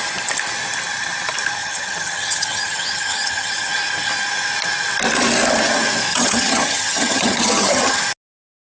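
Metal ladle stirring and scooping a thin liquid in an aluminium karahi: the ladle clicks against the pan and the liquid splashes and pours back in, louder and fuller from about five and a half seconds in. A faint steady whine sits underneath. The sound starts abruptly just after the start and cuts off abruptly near the end.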